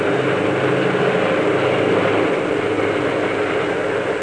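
Diesel-electric locomotive engine running with a steady drone; a lower note in it drops away about halfway through.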